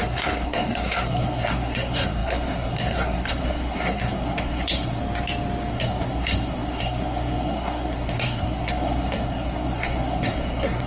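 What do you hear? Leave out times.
Crisp snacks crunching as they are chewed close to the microphone.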